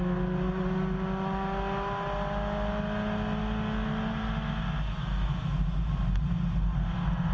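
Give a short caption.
Subaru rally car's engine at full throttle on a gravel stage, heard from inside the car.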